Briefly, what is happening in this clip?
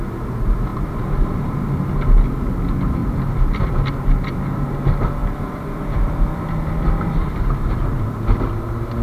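Toyota Celica GT-Four ST205's turbocharged four-cylinder engine heard inside the cabin while lapping a circuit, its pitch rising and falling with throttle and gear changes. Three sharp knocks are spread through it.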